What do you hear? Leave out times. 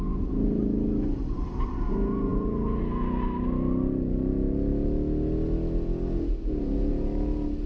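2015 Mustang GT's 5.0-litre V8 heard from inside the cabin under hard driving, its pitch climbing under throttle and falling back sharply several times. A thin, wavering tire squeal comes in through the corners.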